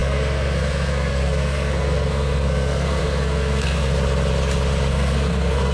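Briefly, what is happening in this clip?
Large farm tractor's diesel engine running steadily under load as it pulls a seed drill through the soil.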